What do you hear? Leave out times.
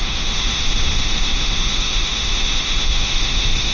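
Steady hiss of heavy typhoon rain and wind, with wind rumbling on the microphone and cars swishing past on the flooded road.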